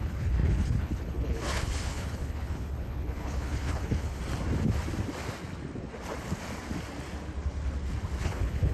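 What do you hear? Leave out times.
Wind buffeting a phone microphone on a boat, a steady low rumble, over the wash of choppy bay water.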